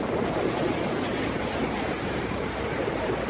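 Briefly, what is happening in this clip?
Steady, loud rushing roar of the American Falls at Niagara, with the churning water around the tour boat, unbroken throughout.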